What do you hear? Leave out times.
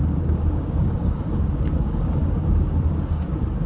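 Steady low rumble of a car's engine and road noise heard inside the cabin.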